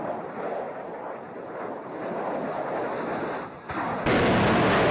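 Rough, noisy rumble of a low-flying aircraft in old footage, then about four seconds in an abrupt jump to a very loud, distorted, steady roar.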